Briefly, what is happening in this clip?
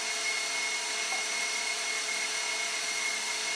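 KitchenAid stand mixer motor running steadily at its top speed setting, driving the pasta press attachment as it extrudes spaghetti: a loud, even motor whine with a high tone over a rushing hum.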